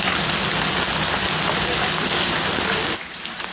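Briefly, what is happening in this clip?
Rain.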